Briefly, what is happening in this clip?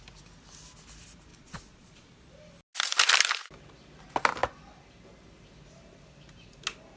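Handling noise from a tablet: a few light taps and clicks.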